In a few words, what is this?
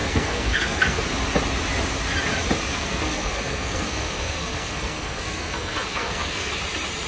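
steam train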